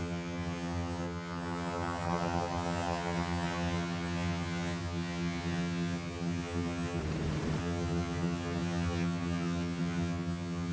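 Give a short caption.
Many motorcycle engines running as a long procession of bikes rides past one after another, a continuous mixed rumble with single engines swelling and fading as they go by. Wind noise on the microphone runs under it.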